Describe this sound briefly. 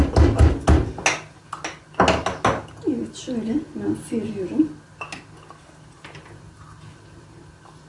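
Garlic cloves being pounded in a wooden mortar with a pestle: rapid, even knocking in two long runs.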